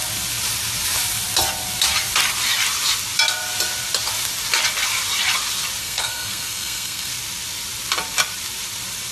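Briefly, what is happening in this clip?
Diced Spam and vegetables frying in a stainless steel pan with a steady sizzle, while a metal spoon stirs and clinks against the pan, each clink ringing briefly.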